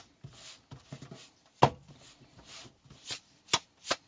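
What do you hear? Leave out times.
Hands patting and pressing pizza dough flat on a floured wooden counter.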